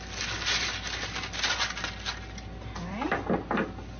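Parchment paper rustling and crinkling as it is handled, with a few light clicks, for the first two and a half seconds.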